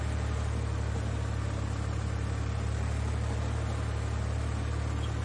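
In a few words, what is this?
tractor engine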